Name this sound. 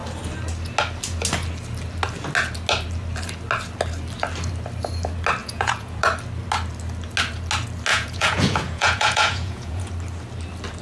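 spoon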